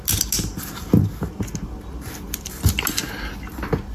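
Scattered small clicks and taps of plastic model parts being handled as a model railcar's bogie is worked apart, about half a dozen irregular clicks.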